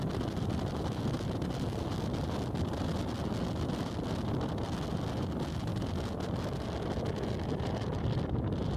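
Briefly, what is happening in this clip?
Steady wind rush over the microphone of a motorcycle riding at speed, mixed with the motorcycle's engine and tyre noise.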